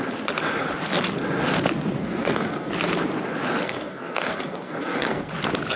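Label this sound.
footsteps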